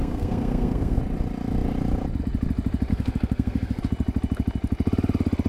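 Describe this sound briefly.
Voge 300 Rally's single-cylinder engine running as the bike is ridden, its pitch stepping and swooping up and down with throttle and gear changes.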